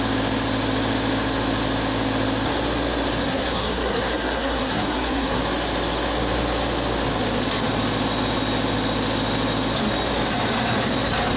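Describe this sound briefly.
Diesel engine of a Caterpillar 428C backhoe loader idling steadily.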